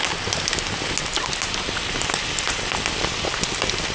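Campfire crackling: irregular sharp pops and clicks, some louder than others, about a dozen over a few seconds.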